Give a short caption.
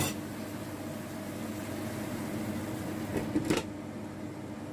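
Steady mechanical hum with greens steaming and hissing in a wok.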